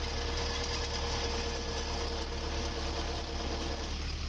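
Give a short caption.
Tractor engine running steadily, driving a PTO-mounted post-hole auger that bores into soil.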